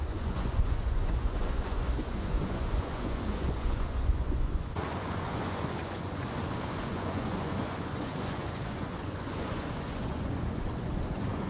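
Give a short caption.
Waves and surf washing.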